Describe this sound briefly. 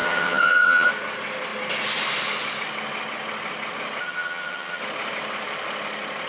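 A vehicle engine running steadily.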